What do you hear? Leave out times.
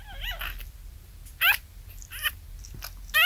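Newborn corgi puppies squealing.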